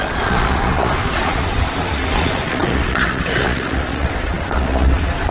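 Concrete paving stones clacking against each other as they are set in place by hand: irregular sharp knocks, the loudest about three seconds in, over a low steady rumble.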